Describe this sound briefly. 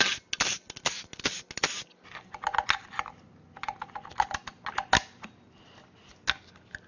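Hand tools working the water pump bolts off an engine.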